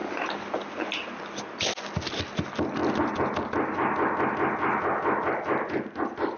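A crisp black Jolo chip is bitten with one sharp crunch about one and a half seconds in, then chewed with rapid, regular crunching.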